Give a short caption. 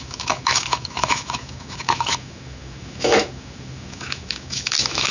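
Crinkling of clear plastic wrapping and soft tearing as soft clay is peeled from its packaging and pulled apart by hand.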